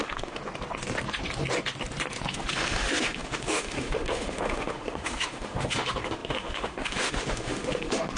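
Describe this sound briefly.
Close-miked eating: chewing and biting on braised meat, with the meat being torn apart by plastic-gloved hands, heard as an irregular run of quick clicks and smacks.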